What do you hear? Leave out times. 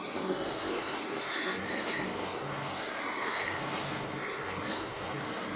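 Several electric radio-controlled cars racing round an indoor track: high-pitched motor whines rise and fall over and over as they accelerate and brake, over a steady hiss of tyres.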